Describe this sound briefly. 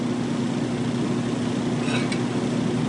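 Steady machine hum with one low steady tone under a haze of noise.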